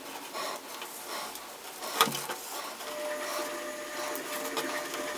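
Self-adhesive sealing tape being pressed by hand along the edge of a wooden lid: faint rubbing and rustling, with a sharp click about two seconds in.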